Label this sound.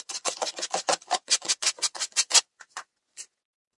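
brush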